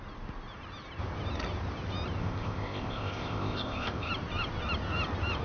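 A flock of birds calling, many short calls overlapping quickly, over a steady low rumble that comes in about half a second in.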